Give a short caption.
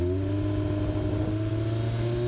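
Kawasaki Z1000's inline-four engine through an Akrapovič GP-series exhaust with the baffle removed, revved up from idle and held steady at fixed revs, about 5000 rpm, for a static sound-level test.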